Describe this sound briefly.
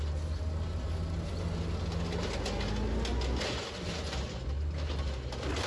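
Natural-gas (LNG) automated side-loader garbage truck working its route. The engine revs up and down several times as the hydraulic arm lifts, shakes and sets down yard-waste carts. Sharp clanks and knocks come from the carts and arm, and the air brakes hiss as the truck moves between stops.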